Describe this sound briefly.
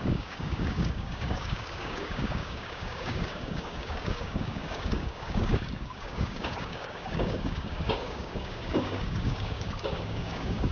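Strong, gusty wind buffeting the microphone: a heavy rumbling noise that swells and dips from gust to gust.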